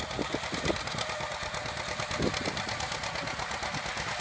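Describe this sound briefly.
1942 John Deere Model A two-cylinder tractor engine running steadily with a fast, even low popping beat while pulling a plow.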